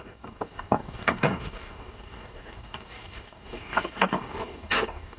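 Light knocks and clicks of a Trex railing bottom rail being handled and set into place between two posts, a few scattered taps over a low steady rumble.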